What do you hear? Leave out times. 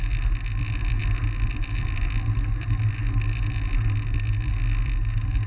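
Wind rushing over the microphone of an action camera mounted on a track bike at race speed, a loud, steady low rumble with a steady hum underneath.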